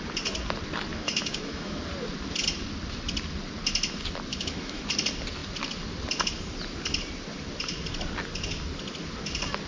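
Footsteps on a dirt and gravel path, a short scuff roughly every half second to a second, quiet over faint steady background noise.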